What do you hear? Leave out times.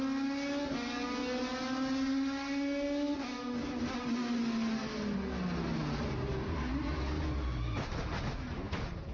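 Race car engine heard from inside the cabin through the onboard camera, running hard with its revs climbing in the first part.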